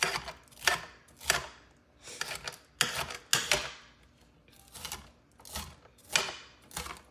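Chef's knife chopping a green bell pepper on a hard glass cutting board: about a dozen sharp, uneven knife strikes.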